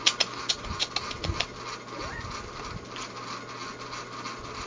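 Electric fan running with a steady mechanical hum, which sounds to its owner like the fan is dying. A run of irregular sharp clicks comes in the first second and a half.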